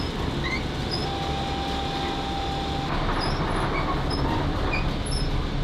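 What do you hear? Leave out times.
Steady mechanical din of foundry machinery running, with a thin steady whine that comes and goes.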